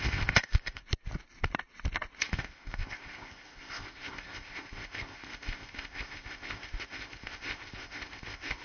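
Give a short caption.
Wind rumble on the microphone of a camera strapped to a running dog, with knocks and rattles from the camera mount and harness as the dog moves.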